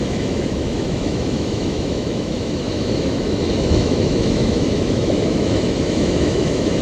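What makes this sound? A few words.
ocean surf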